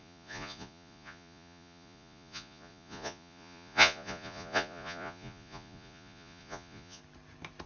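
Scattered clicks, taps and light rustles of hands handling paper strips, a tape roll and craft tools on a craft mat, busiest about three and a half to four and a half seconds in.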